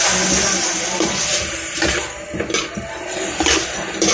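A spatula stirring chopped pork, onion and bay leaves in a pan, knocking and scraping against the pan a handful of times over a faint sizzle as the meat sautés.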